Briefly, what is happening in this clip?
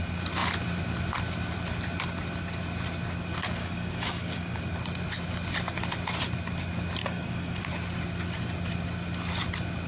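Scattered light clicks and rustles of a cardboard staple box being handled and a strip of staples being taken out of it, over a steady electrical hum.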